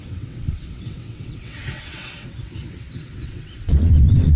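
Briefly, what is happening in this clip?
Outdoor beach ambience that changes with each cut.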